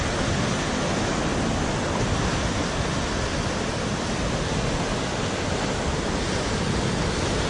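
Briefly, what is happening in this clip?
Ocean surf breaking and washing up the shore, a steady rush of noise.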